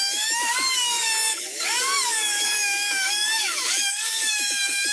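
Handheld electric router running and cutting into a wooden door panel, its motor whine sagging and recovering in pitch as the bit bites into the wood, most sharply about four seconds in. A fast, even chatter runs underneath.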